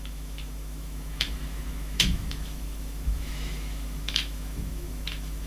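Scattered light clicks and taps of game pieces being handled on a tabletop, about seven in all, the sharpest a little over two seconds in, over a steady low room hum.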